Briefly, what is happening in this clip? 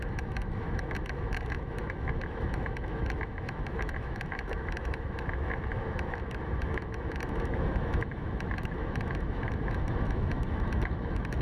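Wind rushing over a handlebar-mounted action camera, with a road bike's tyres rumbling on rough asphalt and frequent small clicks and rattles.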